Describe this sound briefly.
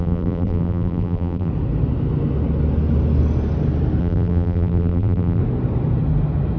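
Steady low rumble of a moving car's road and engine noise, heard from inside the cabin.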